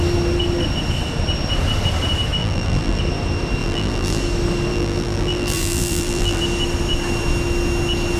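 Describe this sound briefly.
Haas five-axis CNC machining center running a cut with flood coolant.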